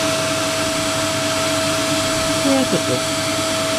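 A 1600-watt wet-and-dry vacuum cleaner running as a workshop dust extractor: a steady motor whine over rushing air, with a few light knocks about three seconds in.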